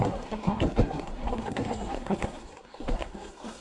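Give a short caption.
Cube Acid Hybrid hardtail e-mountain bike rattling and knocking as its tyres roll over roots, stones and dry leaves on a downhill forest trail.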